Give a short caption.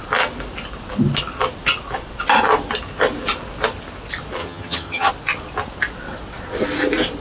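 Close-up chewing of crunchy pork cartilage fried rice.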